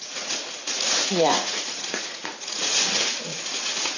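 Clear cellophane gift-basket wrap crinkling and rustling as it is gathered and handled, in irregular small crackles.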